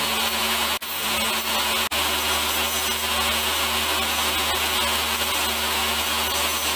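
DeWalt DW7492 table saw running steadily, its spinning blade trimming the edge of a pallet-wood disc as the disc is turned on a circle-cutting jig. The sound cuts out briefly twice in the first two seconds.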